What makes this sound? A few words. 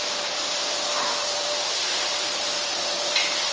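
room noise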